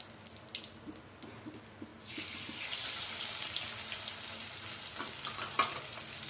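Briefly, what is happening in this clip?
Masala-coated bangda (Indian mackerel) shallow-frying in hot oil in a kadai: a continuous sizzle.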